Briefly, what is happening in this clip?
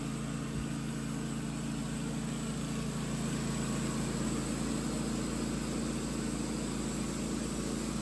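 Wood-Mizer LT15 Wide portable band sawmill running steadily, its engine under load as the band blade saws through a cypress cant.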